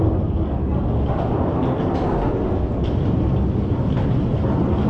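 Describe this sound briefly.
Wheeled suitcases rolling over wooden decking and a boarding gangway.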